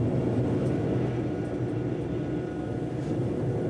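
Steady running noise in the cab of a BLS electric locomotive hauling a heavy freight train up a 27-per-mille grade: a constant low hum and rumble from the motors and the wheels on the rails, with a faint high whine above it.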